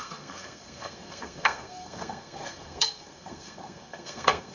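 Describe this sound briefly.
A spoon stirring ground meat in a metal pot, with about six sharp knocks and scrapes of the spoon against the pot spread through the stirring.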